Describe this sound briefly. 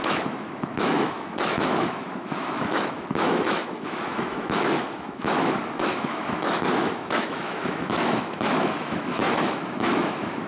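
El Gato salute cakes firing: tube after tube launches a shell that bursts with a sharp bang.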